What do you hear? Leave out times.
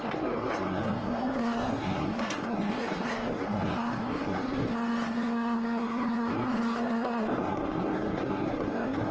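Hydraulic metal scrap baler's power unit running: a steady mechanical hum from the motor and hydraulic pump, its higher tones shifting now and then, with occasional knocks.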